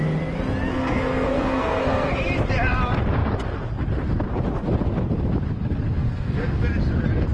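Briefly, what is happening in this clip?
Car being driven hard in a dirt-track race, engine working under load with heavy wind buffeting on a camera held out the driver's window and tyres on loose dirt.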